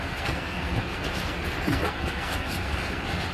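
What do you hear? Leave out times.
A folded football jersey being handled and spread out in a cardboard box: light rustling of the fabric with a few brief knocks and scrapes against the cardboard, over a low steady hum.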